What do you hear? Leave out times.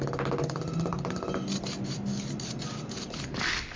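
Handwork on a miniature wooden and bamboo shed: several loud spells of rapid rasping strokes, like sawing or scraping.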